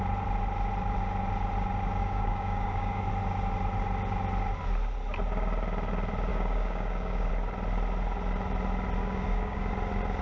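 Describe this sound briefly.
Motorcycle engine running steadily at cruising speed, with wind noise rushing over the microphone.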